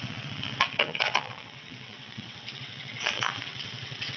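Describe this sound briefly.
Engine idling steadily with a fast even low pulse, with a few sharp knocks and clatters on top.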